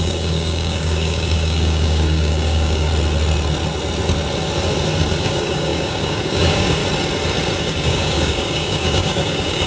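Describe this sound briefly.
Paraffin-wax and gaseous-oxygen hybrid rocket engine firing.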